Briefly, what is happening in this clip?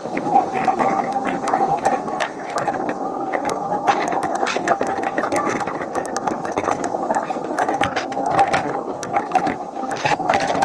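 Wind rushing over an action camera's microphone while riding a road bike, with tyre noise and scattered clicks and rattles from the road surface.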